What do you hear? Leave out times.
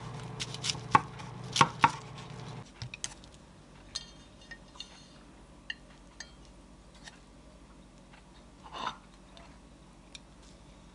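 Chef's knife slicing through a gimbap roll, the blade knocking on a wooden cutting board in a run of a dozen or more cuts. Under it a microwave oven hums steadily.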